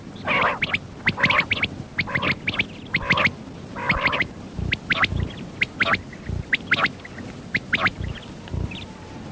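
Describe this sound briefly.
Quail calling.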